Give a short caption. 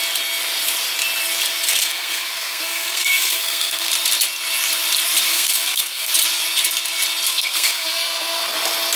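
Yanmar mini excavator running with a steady hydraulic whine while its hydraulic jaw attachment crushes brick walls and a concrete staircase, with masonry cracking and broken bricks clattering down.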